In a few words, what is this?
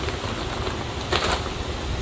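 soil bag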